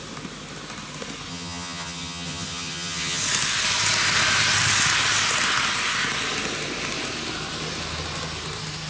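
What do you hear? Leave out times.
N gauge model train (Micro Ace Meitetsu KiHa 8000 series six-car set) running on TOMIX canted track.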